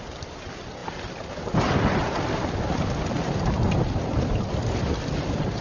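Heavy rain falling steadily, then a loud thunderclap breaks in just under two seconds in and rolls on as a long, deep rumble.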